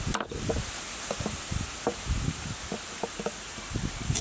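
Large knife cutting a fresh root on a thick round wooden chopping block. There is one sharp knock about half a second in, scattered lighter cuts and taps, then two more sharp knocks near the end.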